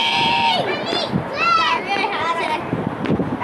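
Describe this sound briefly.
Children's high-pitched voices shouting and calling out over one another as they play.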